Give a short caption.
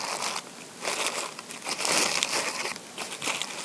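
Fingertips rubbing and scratching over a crinkled sheet of tissue paper: quiet, continuous crinkling and rustling, broken by a few brief pauses.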